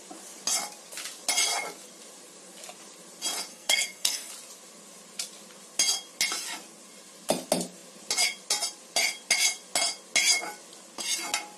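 Perforated metal spatula scraping and tapping against the rim and inside of a stainless steel mixer-grinder jar while fried dried red chillies and spices are scraped into it: a run of short, sharp metallic scrapes and clinks, a few early on and many close together in the second half.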